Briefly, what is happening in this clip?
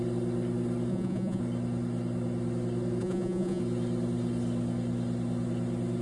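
Microwave oven running while it heats a whole apple.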